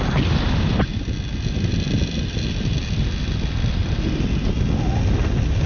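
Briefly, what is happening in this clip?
Heavy wind buffeting an action-camera microphone during a fast zipline descent, with the trolley's pulleys running along the steel cable as a steady high whine above the rumble.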